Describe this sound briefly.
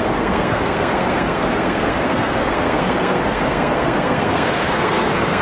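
Steady rushing outdoor noise with no gusts or breaks, with a few faint, short high chirps over it.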